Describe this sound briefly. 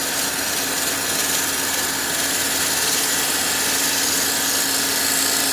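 Wood lathe running with a steady hum while a gouge cuts the spinning wooden bowl base, making a continuous shearing hiss as shavings peel off.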